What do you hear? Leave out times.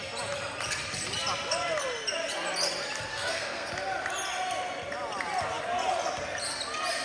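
A basketball dribbled and bouncing on a gym's hardwood court, with the voices of players and spectators around it, in a large indoor gym.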